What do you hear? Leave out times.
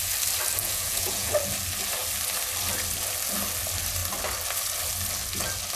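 Chopped onion with ginger-chilli paste and spices sizzling in hot oil in a wok while a silicone spatula stirs and scrapes through them.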